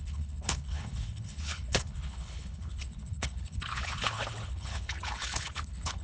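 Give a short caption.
Flat wooden stick digging into wet clay mud.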